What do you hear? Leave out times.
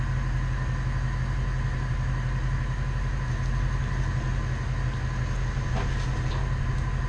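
Bucket truck engine running steadily, with a steady whine over its low drone.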